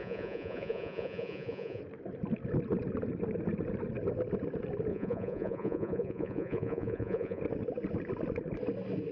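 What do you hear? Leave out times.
A scuba diver breathing through a regulator, heard underwater.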